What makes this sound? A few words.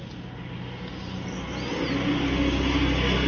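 pouring water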